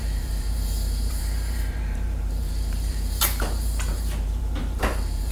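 Steady low background hum with three brief clicks spread through it, from a plastic squeeze bottle of acrylic paint being handled and squeezed while pouring lines onto a canvas.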